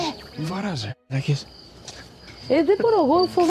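Crickets chirping steadily with a high, even pitch, under people's voices talking in a garden at night.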